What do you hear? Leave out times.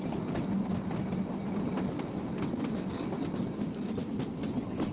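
Kalka–Shimla narrow-gauge toy train running, heard from a carriage: a steady rumble of wheels on the rails.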